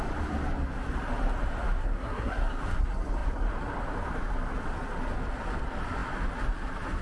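Vehicle cruising on the highway, heard from inside the cab: a steady rumble of engine and tyre noise with a faint, even engine hum.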